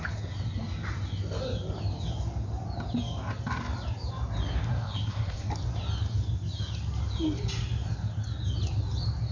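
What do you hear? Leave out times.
Birds chirping over and over with short calls, with chickens clucking among them, over a steady low rumble.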